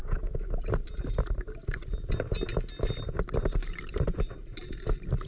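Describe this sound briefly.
Muffled gurgling and bubbling of river water heard underwater during a dive, with many irregular knocks and thumps over a low rumble.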